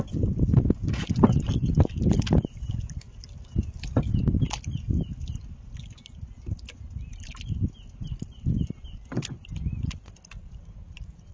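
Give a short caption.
Rumbling wind noise and water sounds around a small wooden boat, with scattered knocks and clicks from the hull and the handline being worked.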